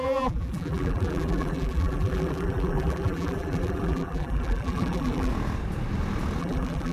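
KTM RC 390's single-cylinder engine running at road speed under heavy wind rush on the rider's camera microphone. The wind noise is the loudest part, with the engine's steady note faint beneath it.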